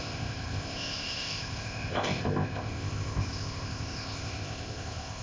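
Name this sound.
excavator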